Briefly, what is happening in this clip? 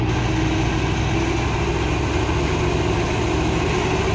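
Diesel engine of a crane tow truck running steadily while driving its winch to pull a truck out of a ravine.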